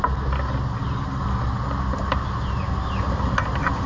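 A few sharp clicks and ticks as hands work a wire and a plastic connector in a car's engine bay, the loudest near the end. Under them runs a steady low rumble.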